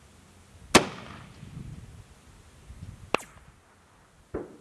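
A single shot from a Mosin-Nagant bolt-action rifle in 7.62×54R about a second in: a loud, sharp crack followed by a low rolling echo lasting about a second. Two further sharp reports follow, a high crack about two and a half seconds after the shot and a duller, fainter one about a second after that.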